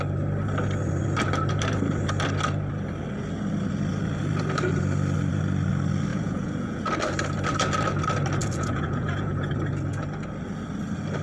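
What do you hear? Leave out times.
Hitachi mini excavator's diesel engine running steadily.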